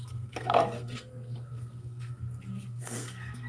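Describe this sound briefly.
Light clatter and scattered knocks of plastic containers being handled beside a charcoal grill, over a steady low hum.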